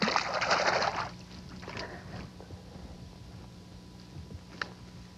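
A largemouth bass splashing at the water's surface for about a second while held by the lip, followed by a few smaller water sounds and a short click near the end.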